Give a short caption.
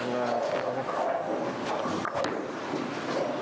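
Bowling alley din: a steady low rumble of balls rolling on the wooden lanes under background voices.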